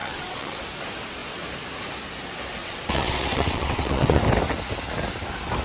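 Steady rushing noise, then about halfway through an abrupt change to louder, gusty wind buffeting on the microphone.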